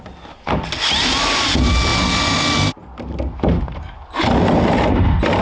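Cordless reciprocating saw cutting through the plastic wall of an IBC tote. It runs for about two seconds, stops suddenly, gives a short burst, then runs steadily again from about halfway through.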